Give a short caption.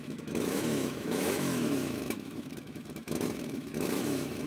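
Can-Am Outlander 800 Max ATV's Rotax V-twin engine revved repeatedly through its stock exhaust, the pitch rising and falling with each blip of the throttle.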